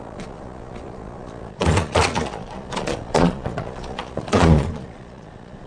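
A wooden door being knocked on and opened: several knocks and rattles from about one and a half seconds in, with the loudest thud about four and a half seconds in.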